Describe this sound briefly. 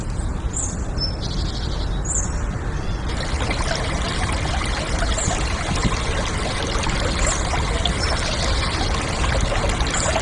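Outdoor ambience of running water with scattered short bird calls.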